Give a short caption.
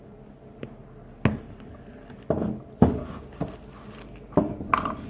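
A red-hot kitchen knife melting through a plastic toy's head.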